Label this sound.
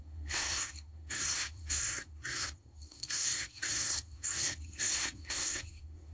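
spray paint can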